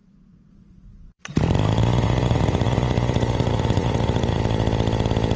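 A small engine running at a steady high speed, cutting in abruptly about a second in and stopping just as abruptly near the end.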